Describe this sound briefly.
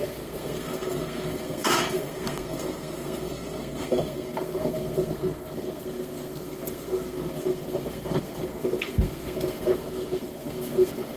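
Great Northern GNP-800 popcorn machine heating its kettle before the corn starts popping: the kettle's stirrer motor hums steadily while the hot coconut oil sizzles around the unpopped kernels, with a few sharp clicks.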